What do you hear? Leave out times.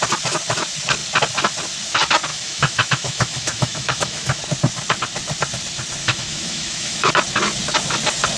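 Kitchen knife mincing garlic on a chopping board: many quick taps of the blade on the board, often in rapid runs, over a steady hiss like a pan sizzling.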